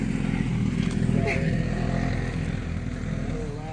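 A loud motor vehicle passing with a rough-running engine and exhaust, louder early on around the first second and a half, then easing off. It doesn't sound very good, in the speaker's view not long for this world.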